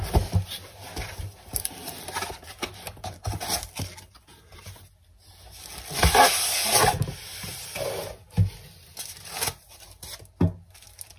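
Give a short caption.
Packaging being handled by hand: a cardboard box scraping and knocking on a desk, with protective wrapping crinkling and tearing. Irregular sharp knocks.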